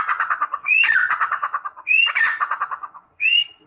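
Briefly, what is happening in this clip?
Grey francolin (teetar) calling.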